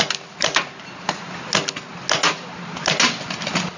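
Paintball markers firing: sharp pops, mostly in quick pairs, several times.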